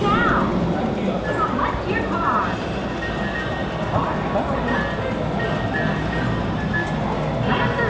Rua Domingos Agostim - Cidade Mãe do Céu, São Paulo - SP, 03306-010, Brasil - AMBIÊNCIA PLAYLAND SHOPPING METRÔ TATUAPÉ
AMBIÊNCIA NO PARQUE DE DIVERSÕES PLAYLAND NO SHOPPING METRÔ TATUAPÉ, COM GRAVADOR TASCAM DR40, REALIZADO NUM AMBIENTE FECHADO, COM NÚMERO REDUZIDO DE PESSOAS, EM MOVIMENTO E COM SONS DE BRINQUEDOS E JOGOS ELETRÔNICOS .